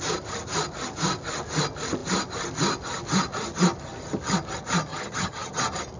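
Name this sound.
hand saw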